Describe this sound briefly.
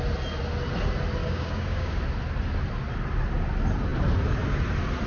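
A car on the street approaching, its engine rumble and tyre noise growing steadily louder.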